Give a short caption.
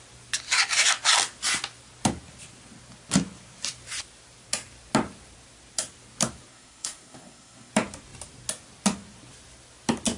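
Small neodymium magnet balls clicking and snapping together as rows are pulled off a block and pressed into place: many sharp clicks in irregular succession.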